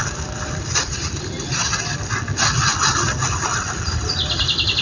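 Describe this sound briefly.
Small birds chirping and trilling outdoors.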